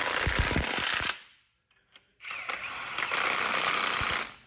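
Cordless impact wrench hammering in the grade 8 bolts that hold the spindle to a Dana 60 steering knuckle, in two bursts of about one and a half and two seconds with a short pause between.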